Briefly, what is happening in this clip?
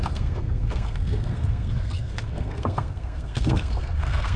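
Wind buffeting the microphone on a small wooden outrigger boat on choppy sea, with many short splashes and knocks of water and gear against the hull.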